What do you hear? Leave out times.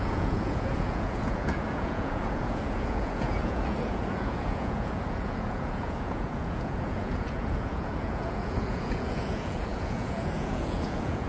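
City street ambience: steady road traffic noise from passing buses and cars.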